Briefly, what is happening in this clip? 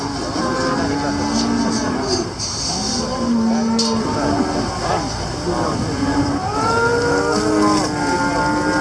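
Many cattle lowing, with overlapping moos from several animals one after another, each call rising and falling in pitch.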